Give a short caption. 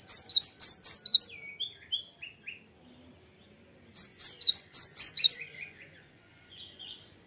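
Cinereous tit singing.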